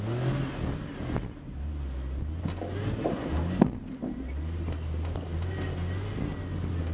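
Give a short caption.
Jeep Cherokee engine running at crawling speed on a rocky trail, its pitch rising and falling as the throttle is worked.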